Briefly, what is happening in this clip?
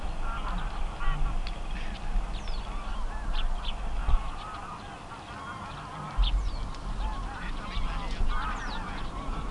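A flock of geese honking, many calls overlapping one another, with a low wind rumble on the microphone.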